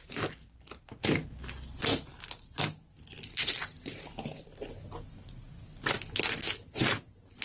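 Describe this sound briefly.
Pink slime being squished, folded and stretched by hand, giving off irregular sharp pops, clicks and crackles.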